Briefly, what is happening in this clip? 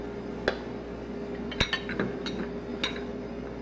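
Kitchen bowls, plates and utensils clinking and knocking against each other and the counter.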